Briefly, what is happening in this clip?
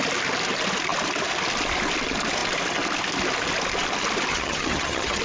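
Rippled lagoon water lapping and splashing close to the microphone: a steady wash full of small drips and splashes.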